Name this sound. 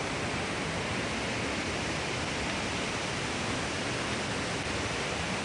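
river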